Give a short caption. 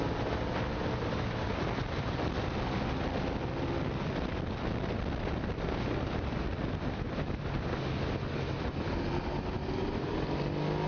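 Motorcycle engine heard onboard at track speed, its pitch climbing repeatedly as it accelerates through the gears, under a constant rush of wind over the microphone.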